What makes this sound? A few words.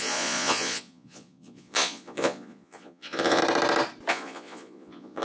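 table saw, drill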